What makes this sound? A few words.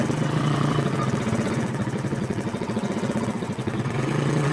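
motorcycle engine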